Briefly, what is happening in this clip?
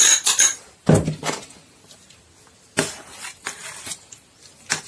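Spoon spreading mayonnaise over a layered salad in a stainless steel ring mould: scattered scrapes, taps and clicks of the spoon against the metal ring and dish.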